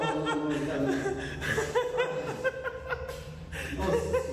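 A person laughing in a run of short, quickly repeated chuckles, with a fresh burst of laughter near the end.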